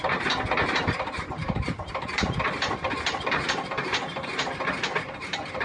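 Manual hydraulic stacker's foot pump being pumped to raise its loaded forks: repeated metallic clicking and clanking from the pedal and pump linkage, about two clicks a second.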